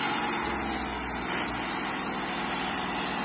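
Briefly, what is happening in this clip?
Mahindra 265 tractor's diesel engine straining under heavy load as the tractor, stuck in soft sand with a loaded trailer, tries to pull free. The revs rise and fall a couple of times.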